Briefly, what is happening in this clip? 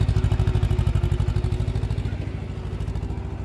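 Swaraj 724 FE tractor's two-cylinder diesel engine running steadily as it pulls a tine cultivator through the soil.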